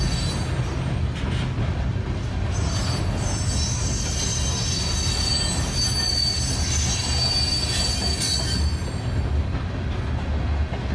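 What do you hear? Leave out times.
Mixed freight train cars rolling past close by, with a steady rumble and clatter of steel wheels on rail.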